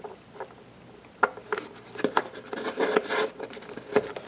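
Hands handling wires and plugging a plastic connector onto a LiPo battery lead: scattered light clicks and scrapes, with a sharper click about a second in.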